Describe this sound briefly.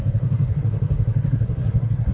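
Yamaha MT-03 motorcycle engine idling steadily while the bike stands still.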